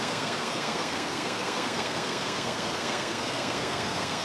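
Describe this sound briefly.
Steady rain falling on grass, trees and a pond's surface, an even hiss.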